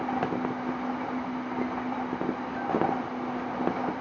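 Running sound of a JR East E233 series 0 electric commuter train between stations: a steady hum over a rumble, with irregular clicks and knocks from the wheels on the rails.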